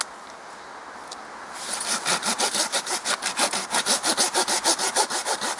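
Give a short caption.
Folding saw cutting into the resinous fatwood of a fallen old pine.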